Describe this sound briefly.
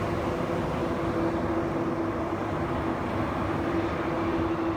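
A Montreal Metro MPM-10 (Azur) rubber-tyred train running, heard from inside the car.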